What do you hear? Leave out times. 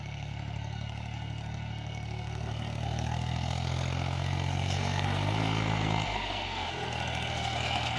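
Mahindra 265 DI tractor's three-cylinder diesel engine running under load while it pulls a disc harrow through dry soil.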